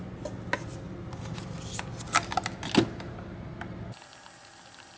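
Plastic clicks and knocks of a Keurig single-serve coffee maker being handled at its lid, the loudest a little past halfway, over a steady low hum that drops away near the end.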